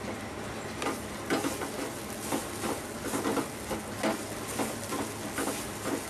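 Wooden spatula stirring and scraping grated coconut as it fries in ghee in a pan: irregular scrapes about once or twice a second over a faint sizzle, with one sharper knock about four seconds in.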